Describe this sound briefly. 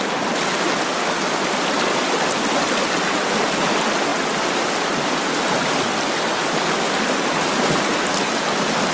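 Fast-flowing mountain river rushing over rocks.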